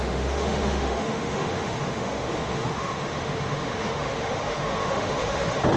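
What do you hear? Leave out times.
Vehicle noise from an SUV moving slowly and pulling up.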